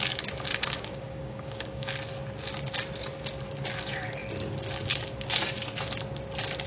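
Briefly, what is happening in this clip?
Kitchen tap running into a sink in three bursts as it is turned on and off to rinse a baby's teething toy, with small knocks and clatter of the toy being handled between the bursts.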